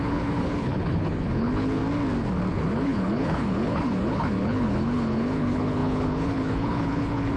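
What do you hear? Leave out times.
Dirt late model race car's V8 engine heard from inside the cockpit, running at moderate revs, its pitch dipping and rising again and again as the throttle is eased off and back on.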